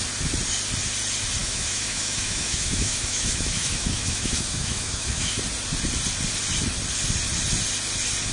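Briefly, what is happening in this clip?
Hot-air SMD rework station blowing a steady hiss of hot air onto a motherboard resistor, reflowing a joint suspected of being dry-soldered.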